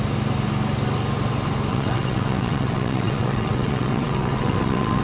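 Jet airliner engines running with a steady low hum and rushing noise, a faint thin whine appearing about three seconds in.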